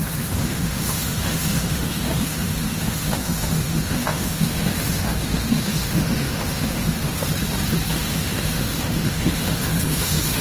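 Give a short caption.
Pieces of spotted dove frying and sizzling in spice paste in a small pot on a portable gas stove, stirred and scraped with a wooden spatula, over a steady low rumble.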